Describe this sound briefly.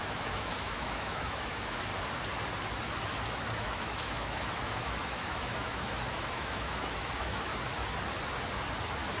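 Steady rainfall, an even hiss of rain on surfaces.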